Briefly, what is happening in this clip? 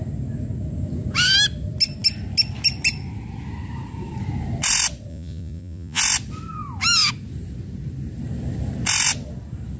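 Ashy drongo singing loudly: harsh, sharp calls strung into long rapid rattling series, with whistled notes that glide up in pitch between them.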